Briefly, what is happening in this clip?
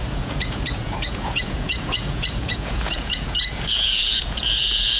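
Outdoor wildlife ambience.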